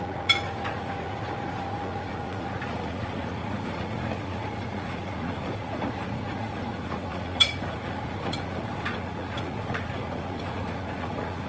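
Miele TBK140 WP heat-pump tumble dryer running on its Cotton Extra Dry program, drum tumbling tea towels: a steady low hum with a thin whine that fades out about three seconds in. Sharp clicks from inside the drum, two louder ones about half a second and seven and a half seconds in, and a few fainter ones later.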